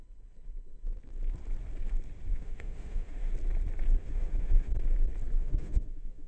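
Wind buffeting the microphone of a camera riding on a mountain bike, over the rumble and rattle of the tyres rolling on a loose gravel trail, with a sharp knock about five and a half seconds in.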